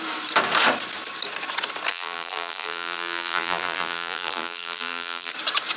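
Stainless steel twin-wall flue pipe clinking and scraping metal on metal as it is lifted and slotted onto the pizza oven's flue collar, a run of light clinks and knocks with the loudest knock about half a second in.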